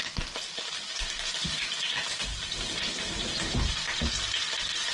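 A block of frozen minced pork sizzling in a little oil in a nonstick frying pan: a steady high hiss dotted with crackles and pops, one sharp pop about half a second in.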